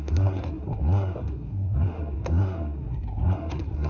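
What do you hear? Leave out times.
Low, uneven rumbling handling noise with scattered knocks and clicks as a Singer 221-1 Featherweight sewing machine is tipped and its underside and base plate are handled.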